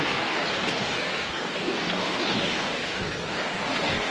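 Steady wash of wind and sea on a sailboat under way, with a few small knocks. The boat is carrying very little sail and is being thrown about hard by the waves.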